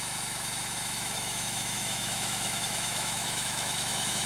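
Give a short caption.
Wheel Horse garden tractor's engine running steadily while its front-mounted snowblower throws snow.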